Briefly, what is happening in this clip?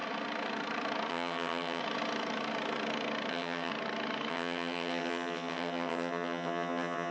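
Helicopter hovering overhead.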